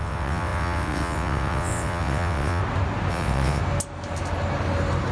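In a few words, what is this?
locking pliers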